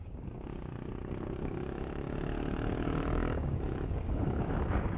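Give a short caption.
Motorcycle engine running on the move.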